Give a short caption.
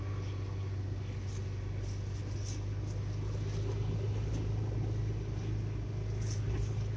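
Steady low drone of a car's engine and tyres on the road, heard from inside the cabin while driving.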